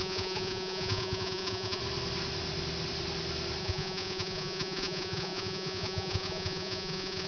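Lexus LS460's 4.6-litre V8 idling steadily under the open hood, with a constant high hum over the engine note.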